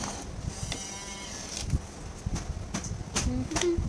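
A short, faint animal bleat about a second in, with a few light knocks and clicks from small items being handled on a tabletop.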